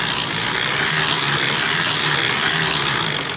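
Hand-cranked circular sock knitting machine running: a steady rattle of the latch needles riding up and down through the cams as the crank turns, knitting rows of the cuff. It stops just before the end.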